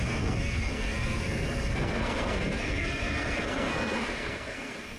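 Wind buffeting the microphone over the rumble of mountain bike tyres rolling fast on a sandy dirt trail, easing off near the end.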